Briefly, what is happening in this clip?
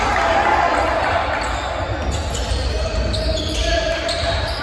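A basketball bouncing on a hardwood gym floor during live play, with players and spectators calling out. The sound echoes in the large gym hall.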